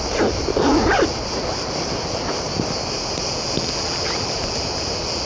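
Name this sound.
insects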